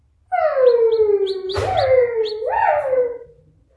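Chick peeping in short, high chirps, about three a second. Over it, a louder long wavering cry slides down and then jumps up in pitch twice, lasting about three seconds, with a sharp click partway through.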